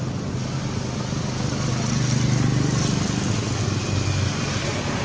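Low engine hum of a motor vehicle going by, swelling to its loudest near the middle and dropping away about four seconds in.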